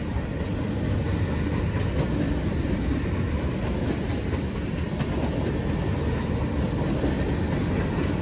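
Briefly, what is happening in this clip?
Freight train of tank cars, covered hoppers and boxcars rolling past close by: a steady, loud rumble of steel wheels on the rails.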